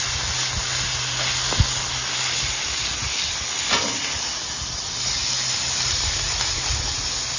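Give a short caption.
Whole pieces of beef tenderloin searing in avocado oil on a hot flat-top griddle: a steady sizzle, with a few sharp clicks of metal tongs as the pieces are turned.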